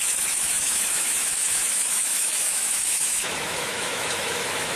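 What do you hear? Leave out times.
Heavy rain pouring down steadily in a gusty storm wind.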